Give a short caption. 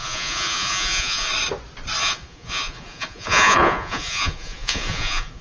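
Cloth rubbing board butter into a walnut cutting board: stretches of soft scrubbing strokes with short pauses between them.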